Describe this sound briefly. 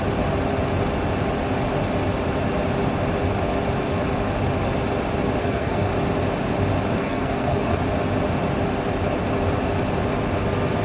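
Steady simulated engine and airflow noise in a Boeing 737 full flight simulator cockpit on final approach, with a constant hum.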